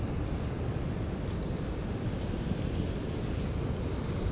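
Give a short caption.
Ocean surf washing on the shore, a steady rushing with wind buffeting the microphone.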